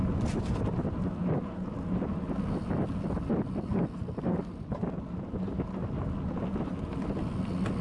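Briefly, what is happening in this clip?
Bicycle riding over a bumpy dirt forest track, heard through a bike-mounted action camera.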